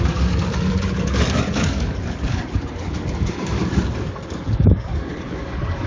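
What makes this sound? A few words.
street traffic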